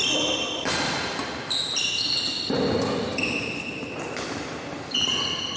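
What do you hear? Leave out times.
Badminton doubles rally.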